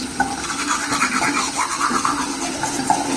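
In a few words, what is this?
toothbrush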